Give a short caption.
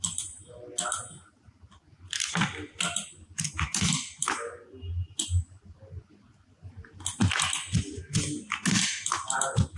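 Irregular clicking of a computer mouse and keyboard, in scattered groups with short pauses between.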